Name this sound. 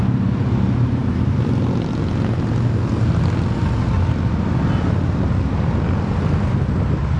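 siren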